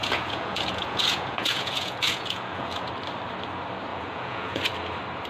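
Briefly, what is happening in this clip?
Hands mixing raw chicken thighs and cherry tomatoes in a foil baking tray.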